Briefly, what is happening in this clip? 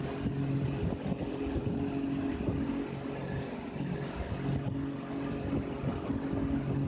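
Small fishing boat's outboard motor running steadily at low cruising speed, with wind noise on the microphone.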